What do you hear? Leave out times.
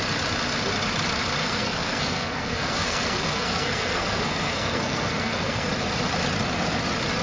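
Large bus engine idling steadily at close range, with a few short hisses.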